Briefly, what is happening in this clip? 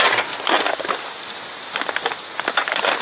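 Vegetables being put into a hangi cage on top of the cabbage-wrapped meat: clusters of short knocks, taps and rustles from handling, over a steady high hiss.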